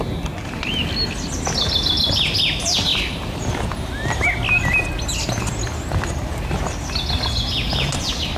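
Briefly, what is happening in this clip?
Songbirds singing.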